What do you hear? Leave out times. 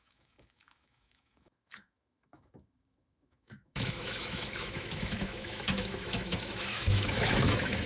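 Kitchen tap water running onto blanched Korean angelica tree shoots in a stainless mesh strainer in a sink.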